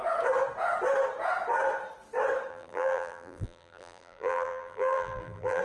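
An animal barking over and over: about a dozen short, pitched barks at an even pace, roughly one and a half a second.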